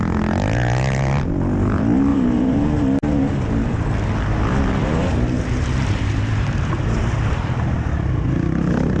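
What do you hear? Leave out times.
Motocross bike engine heard close up from the rider's helmet, revving up and down again and again with the throttle and gear changes.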